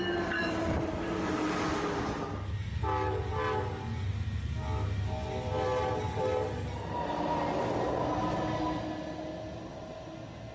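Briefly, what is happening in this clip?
Amtrak passenger trains passing close by, with a steady rumble and wheels clicking over the rail joints.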